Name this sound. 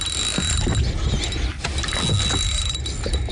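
fishing reel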